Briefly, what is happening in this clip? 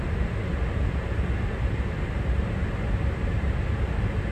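Steady noise of an Airbus A350 airliner at cruise altitude, heard inside the aircraft: a constant low rush with a lighter hiss above it, unchanging throughout.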